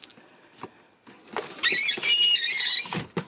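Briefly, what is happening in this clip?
Plastic storage drawers being shut and pulled open: light clicks and knocks.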